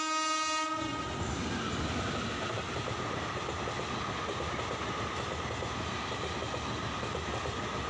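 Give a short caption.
Indian Railways passenger train passing at speed.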